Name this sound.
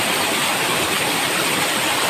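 stream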